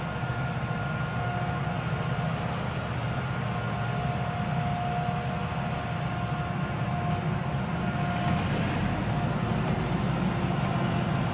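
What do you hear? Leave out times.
Claas Jaguar 970 self-propelled forage harvester chopping sorghum under load.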